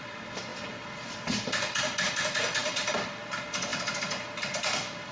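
Computer keyboard keys being pressed in a quick, uneven run of clicks, starting about one and a half seconds in and stopping shortly before the end, over a steady background hum.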